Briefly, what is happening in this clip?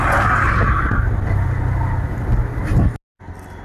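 Motorcycle engine running at road speed with wind rumbling on the microphone.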